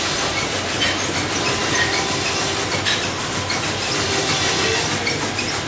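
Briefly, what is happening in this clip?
Sawmill machinery running: a log carriage rattling on its rails and a big saw cutting logs, a steady clattering din. Several louder stretches of high-pitched whine come and go.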